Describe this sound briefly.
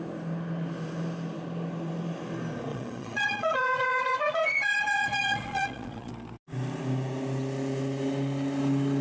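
TVR 400SE's Rover V8 running steadily at low speed.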